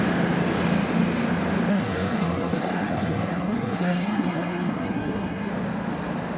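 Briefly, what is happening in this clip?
Class 37 diesel locomotives, their English Electric V12 engines running with a steady low drone, as the train moves slowly past.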